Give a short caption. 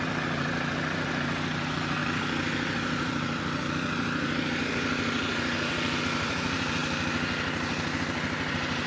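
Gas pressure washer's small engine running steadily, with the hiss of its water jet spraying the four-wheeler.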